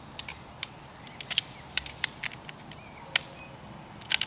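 Irregular small, sharp clicks and scrapes from handling gear by hand on leaf litter, about ten of them, with a quick cluster of the loudest near the end.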